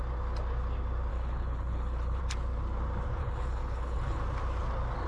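A fishing boat's engine running with a steady low drone and hum. There is a single sharp click about two and a half seconds in.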